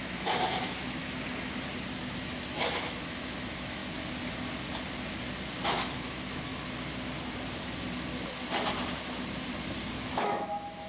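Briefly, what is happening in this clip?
Small log sawmill line running.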